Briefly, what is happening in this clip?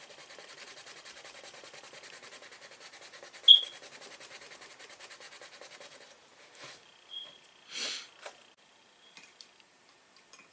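Leather of an Air Jordan 7 sneaker being rubbed by hand with nail polish remover, a steady scrubbing of quick strokes, as the shoe is prepped for custom paint.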